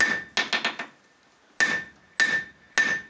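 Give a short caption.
Hand hammer striking red-hot 1084 steel on an anvil, drawing out a knife tang.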